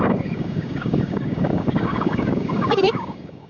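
Surf breaking on a beach with wind buffeting the microphone, and short calls mixed in. A brief sharp sound about two and a half seconds in, after which the sound drops away.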